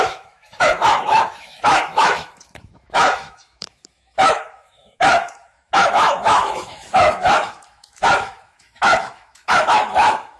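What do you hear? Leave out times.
A dog barking over and over in quick runs of two to four sharp barks with short pauses between.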